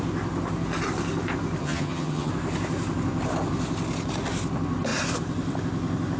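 Paper rustling and crackling as printed ultrasound report sheets are handled and unfolded, in short scattered rustles with a longer one about four and a half seconds in, over a steady low hum.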